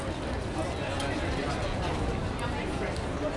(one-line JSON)
{"title": "neoscenes: The Rocks street fair", "latitude": "-33.86", "longitude": "151.21", "altitude": "22", "timezone": "Australia/NSW"}